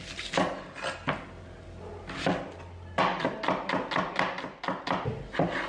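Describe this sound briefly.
Kitchen knife chopping on a wooden cutting board while cutting red onion and tomato.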